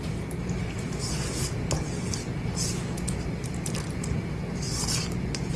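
A few faint soft rustles and light clicks as pieces of cooked bok choy are dropped onto a heaped serving bowl, over a low steady hum.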